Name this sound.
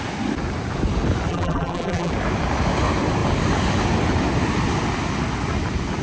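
ocean waves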